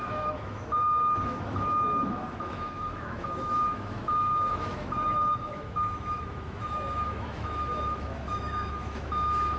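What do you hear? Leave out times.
Fire truck backing up, its reversing alarm beeping steadily over the low rumble of its diesel engine.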